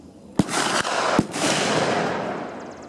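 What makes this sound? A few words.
gunshot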